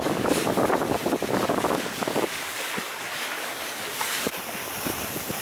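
Wind buffeting the microphone over open water, with water splashing and lapping. The rush is heavy at first and eases about halfway through, leaving lighter splashes and small ticks.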